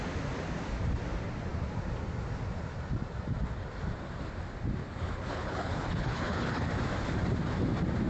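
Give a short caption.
Heavy surf breaking and washing over a rocky shore.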